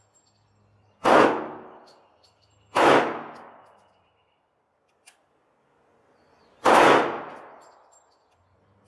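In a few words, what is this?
gunshot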